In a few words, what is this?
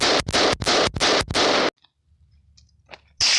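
rifle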